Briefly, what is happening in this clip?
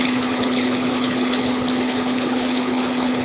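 Chicken pieces shallow-frying in hot oil in a nonstick wok: a steady sizzle with crackles of spitting oil.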